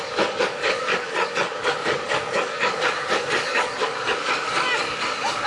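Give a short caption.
Rebuilt Bulleid Pacific steam locomotive pulling away under load.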